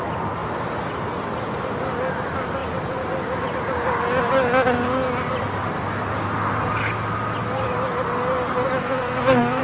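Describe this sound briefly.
Wild bees buzzing in flight around their nest. The buzz wavers in pitch and swells as bees pass close, with a few short ticks.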